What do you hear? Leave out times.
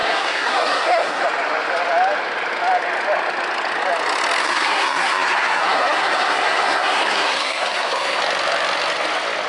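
Single-engine piston propeller aircraft running at high power, loud and steady with a low engine drone.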